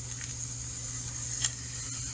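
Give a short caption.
Bacon sizzling in a frying pan heated by the sun on pavement: a steady hiss over a low hum.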